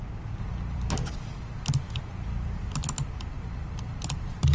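Scattered computer mouse and keyboard clicks, a few sharp separate clicks over a low steady hum, with one louder click and thump about four and a half seconds in.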